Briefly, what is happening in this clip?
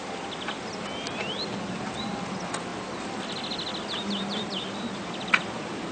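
Small songbirds chirping and trilling over and over, with short rising notes and rapid trill bursts, over faint rural background noise. There are a few sharp clicks scattered through.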